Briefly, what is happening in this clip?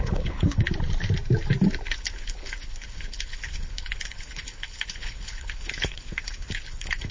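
Underwater ambience heard through a diving camera: a constant fine crackle with several louder surges of rushing, bubbling water.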